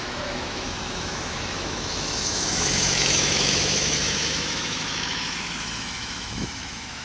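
A vehicle passing on the street: tyre and engine hiss swelling to its loudest a little before the middle, then fading away.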